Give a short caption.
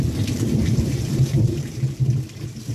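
Heavy rain pouring down in a storm, with gusting wind and a deep rumble that rises and falls.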